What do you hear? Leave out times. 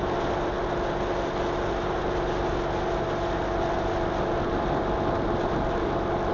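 Ural Retro sidecar motorcycle's flat-twin engine running steadily at road speed, under wind and road noise.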